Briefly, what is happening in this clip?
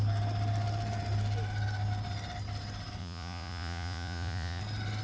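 A 1/10-scale RC crawler truck's motor and drivetrain whine as it crawls over dirt and rocks, the whine stepping up and down in pitch with the throttle.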